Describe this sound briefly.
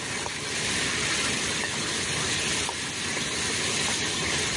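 Chicken 65 pieces sizzling in oil in a steel wok while a steel ladle stirs and scrapes against the pan, with many short scraping clicks over a steady hiss.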